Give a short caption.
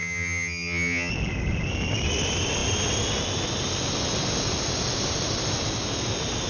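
Onboard sound of a Phantom RC flying wing's motor and propeller whining under a rush of air noise.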